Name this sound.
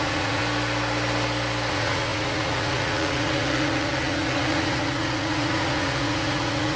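tracked vehicle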